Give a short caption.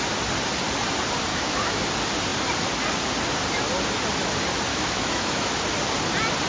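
Steady rushing of a wide, low curtain waterfall, the river pouring over a long rock ledge in one even wash of water noise.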